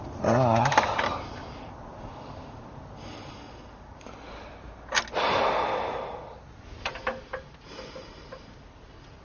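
A man's short strained grunt, then a breathy sigh, as he struggles with a hydraulic hose coupling, followed by a few light clicks from the fittings.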